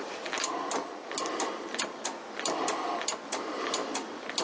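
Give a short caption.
Brake bleeding at a motorcycle's front brake caliper: a run of sharp clicks mixed with soft squelching as fluid and air are worked out through the bleed nipple and tube.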